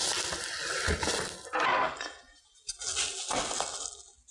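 Bubble wrap crinkling and rustling as it is handled around a boxed-up resin printer, in short bursts with a brief pause midway and a few sharp crackles.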